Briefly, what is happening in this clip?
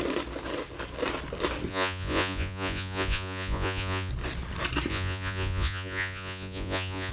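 Crisp pani puri shells crunching and cracking as two people bite into them, with chewing in between.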